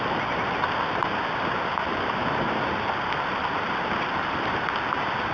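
Steady rain falling on the nest and surrounding trees. A few sharp taps of drops land close by: one loud one about a second in, another at two seconds, and a small cluster near the end.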